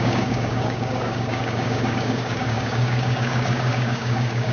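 Boat engine running steadily, a low even hum that grows a little louder about three seconds in, with water splashing along the hull.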